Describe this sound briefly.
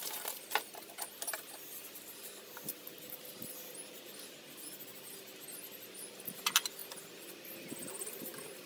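Scattered clicks and knocks of steel tools handled at a small metal lathe, from vernier calipers and the tool post, over a faint steady hum.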